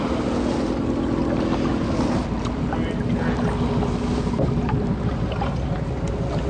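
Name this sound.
boat engine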